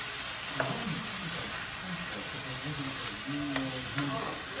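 Food sizzling in a frying pan as it is stirred, with a few sharp clicks of the stirring utensil against the pan, the loudest near the end.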